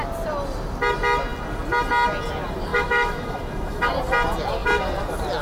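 A horn tooting in quick double beeps, repeated about once a second, five times over, above crowd chatter.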